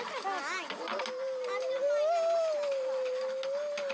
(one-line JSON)
{"title": "Pobalscoil Chorca Dhuibhne, Spa Rd, Dingle, Co. Kerry - Drawing to sound", "date": "2014-10-13 14:00:00", "description": "Collaborative drawing 2nd year students Pobalscoil Chorca Dhuibhne, Dingle, Co. Kerry\nDrawing to sound pencil on paper perspex disc", "latitude": "52.14", "longitude": "-10.27", "altitude": "21", "timezone": "Europe/Dublin"}